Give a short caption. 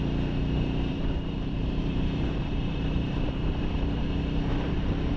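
2009 Harley-Davidson Sportster 1200 Low's air-cooled V-twin engine running at a steady road cruise, heard from the saddle.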